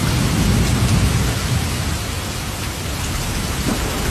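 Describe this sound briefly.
Heavy rain falling steadily with a continuous hiss.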